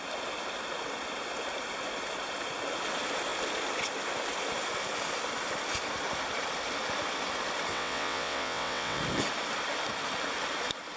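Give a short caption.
Warm spring water running out from under a rock ledge and splashing over stones into a pool, a steady rush.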